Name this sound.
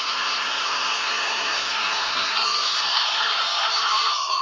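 crowd and commentator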